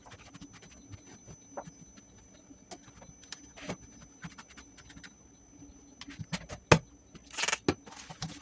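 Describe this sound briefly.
A cloth wiping and rubbing the exterior and glass door of an air fryer oven: irregular scratchy strokes.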